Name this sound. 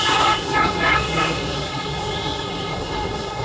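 car horn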